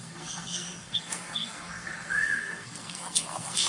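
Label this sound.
animal calls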